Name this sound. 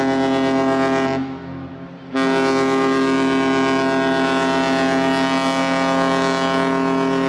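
ship horn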